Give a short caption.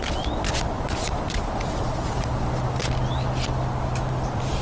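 A deck of cards being shuffled by hand: a run of irregular sharp clicks and snaps as the cards knock together.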